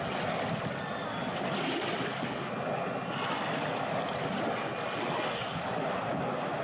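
Small, gentle waves lapping onto a sandy, shingly shore: a steady wash that swells a little as each wave breaks, about every three seconds, with some wind on the microphone.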